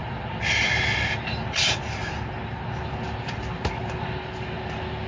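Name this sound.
knocks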